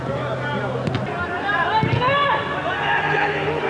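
Men's voices calling out around a football pitch. Two sharp knocks come about one and two seconds in.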